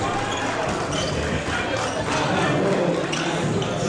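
Basketball bouncing on a hardwood gym court, a few separate thuds, under crowd chatter in a large echoing hall.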